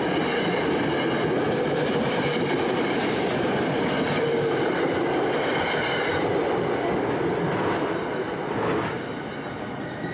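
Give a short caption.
An NJ Transit passenger train's bilevel coaches pass close by, their wheels rumbling and clattering over the rails, with steady tones ringing above.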